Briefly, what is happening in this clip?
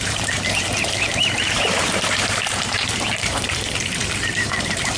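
Mute swan dabbling food pellets from a floating feeding ring: its bill splashes and sucks at the water in a continuous run of small clicks and trickles.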